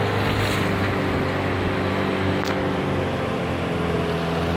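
A boat's motor running steadily underway on the river, a low even hum. One sharp click about two and a half seconds in.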